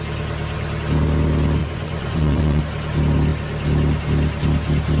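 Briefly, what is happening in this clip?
Mitsubishi Pinin's engine idling, heard close to the exhaust.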